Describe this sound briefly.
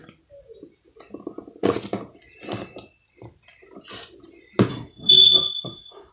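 Hands setting plastic toy figures and plush stuffed animals down on a table: scattered knocks, clicks and rustling, with a few sharper knocks.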